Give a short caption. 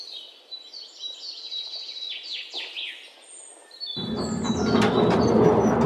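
Birds chirping.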